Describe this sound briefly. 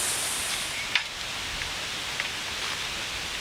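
Narrow-gauge steam train passing close by: a loud steady hiss of steam with many short clicks of wheels over the rail joints.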